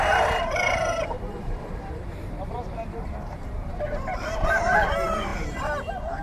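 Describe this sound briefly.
Roosters crowing and calling.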